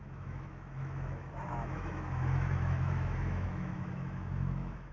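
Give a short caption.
A passing motor engine.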